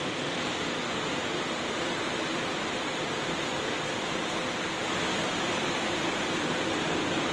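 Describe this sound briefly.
Steady, loud din of spinning-mill machinery running together on the mill floor: an even rushing hiss with a faint steady hum underneath.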